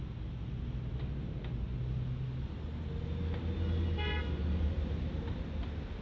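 Street traffic: vehicle engines running past in a low rumble that swells in the middle, with a brief car horn toot about four seconds in.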